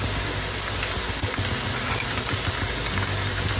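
Caramelized onions sizzling gently in oil in a pan, a steady frying hiss with a low hum and a few faint ticks.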